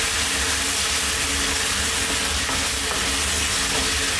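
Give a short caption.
Goat heart strips sizzling in a nonstick wok as they are stirred and tossed with a spatula: a steady frying hiss with a few soft scrapes of the spatula against the pan.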